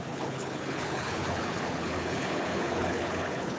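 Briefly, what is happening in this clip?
A large motor vehicle passes close by.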